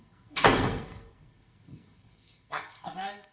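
A sudden loud bang about half a second in, a door slammed shut. Near the end a woman's voice breaks into sobbing cries.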